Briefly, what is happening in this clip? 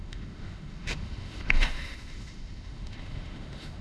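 Cast with an ultralight spinning rod and Shimano spinning reel.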